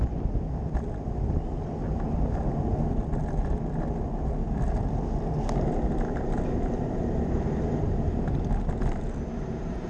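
Steady wind and road rumble on a bicycle-mounted camera while riding, with a single sharp click about halfway through.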